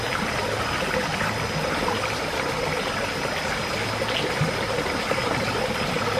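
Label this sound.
stream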